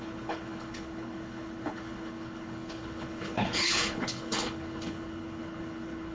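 A steady electrical hum from the test bench. About halfway through there is a sharp click, then about a second of rustling noise and a few lighter clicks.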